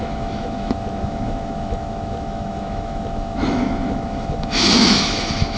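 A man breathing heavily: two loud, noisy breaths, the second and louder one about four and a half seconds in, over a faint steady hum.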